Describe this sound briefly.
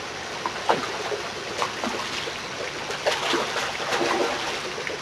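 Water splashing and trickling as a hooked fish thrashes at the surface while being reeled in.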